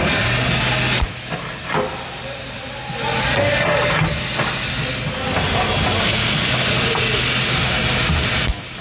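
Dent-puller spot welder firing against a car's sheet-metal rocker panel: a hiss with a low buzz that switches on and off abruptly, three times for about one to two and a half seconds each, with a few sharp clicks between.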